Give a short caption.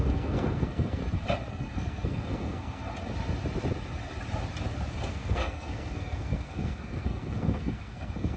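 Diesel engine of heavy earthmoving machinery running steadily with a low rumble, with a couple of short sharp knocks.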